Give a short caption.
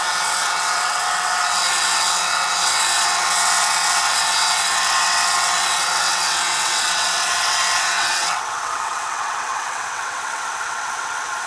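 Jooltool sharpening system running: the motor spins an abrasive disc steadily while an edge is ground against it, giving a continuous grinding rub.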